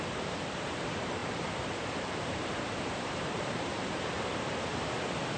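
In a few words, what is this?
waterfall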